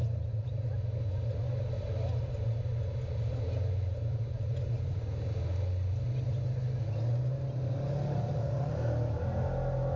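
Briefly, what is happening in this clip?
Side-by-side off-road vehicle's engine running steadily as it drives along a dirt trail.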